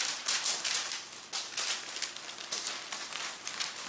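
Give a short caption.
Pyrenean Mastiff puppies' paws scrabbling and pattering over crinkly paper: a busy run of irregular light ticks and rustles.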